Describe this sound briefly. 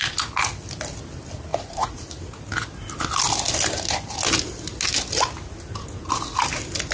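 A small plastic jar of slime being squeezed and twisted in the hands: irregular sharp crackling and clicking of the thin plastic in clusters, with short squishing sounds of slime in between.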